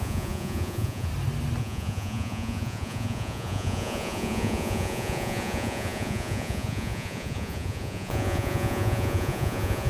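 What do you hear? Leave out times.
Steady low rumble of road traffic, with vehicles heard faintly in the distance.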